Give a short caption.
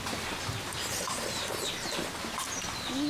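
Farmyard ambience.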